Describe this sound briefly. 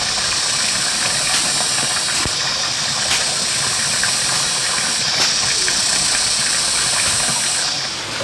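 Steady splashing hiss of water pouring from a pipe into a pond.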